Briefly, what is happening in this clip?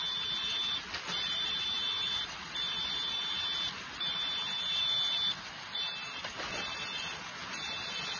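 A train running steadily along the track with a constant rushing noise.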